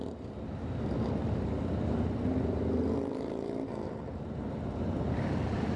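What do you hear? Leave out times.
Motorcycle engine running while riding along, continuous and loud, the note easing off briefly several times as the throttle is closed and reopened.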